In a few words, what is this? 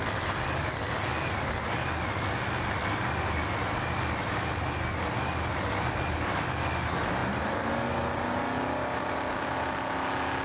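drag car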